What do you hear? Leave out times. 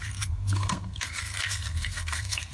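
A stiff-bristled hand brush scrubs small wet plastic parts in quick back-and-forth strokes, in runs broken by a few short pauses, over a steady low hum.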